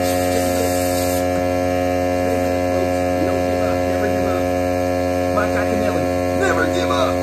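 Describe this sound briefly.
Air compressor running steadily, pumping air through a hose into a tubeless lawn tractor tire.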